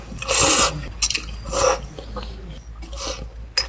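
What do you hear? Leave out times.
A person slurping ramyeon noodles and sipping broth.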